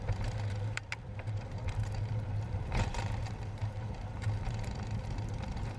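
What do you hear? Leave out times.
Wind and road rumble picked up by a bicycle's handlebar-mounted camera while riding on tarmac: a steady low hum with scattered clicks from the bars.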